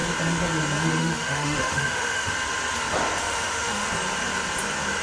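A man's low voice chanting on flat, held pitches, over a steady whirring hum with a thin high whine.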